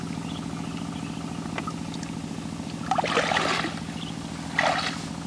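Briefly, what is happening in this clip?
Water splashing and sloshing as a man wades and works his hands in shallow flooded paddy water, a few louder splashes standing out.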